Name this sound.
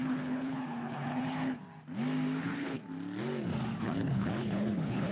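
truck engine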